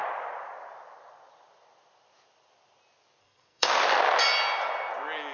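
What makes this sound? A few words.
handgun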